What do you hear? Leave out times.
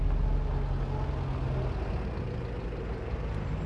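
Minibus engine running steadily as it drives up a snowy road.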